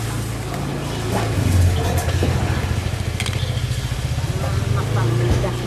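A motorbike engine running close by, a low pulsing hum that grows louder about one and a half seconds in, with a sharp clink near the middle.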